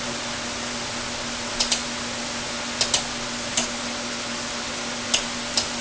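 Computer mouse button clicks: several short sharp clicks, some as quick press-and-release pairs, over a faint steady hum.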